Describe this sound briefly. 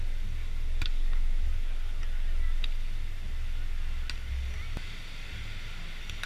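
Beach volleyball being played.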